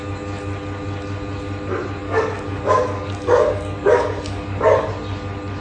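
A dog barking: a run of about five short barks, roughly two a second, starting about one and a half seconds in.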